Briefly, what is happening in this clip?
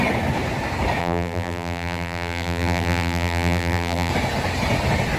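Express passenger train running through at high speed, its coaches' wheels rushing and clattering on the rails.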